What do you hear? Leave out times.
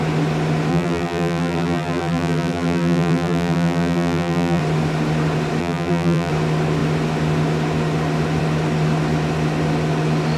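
Steady low hum with a hiss over it.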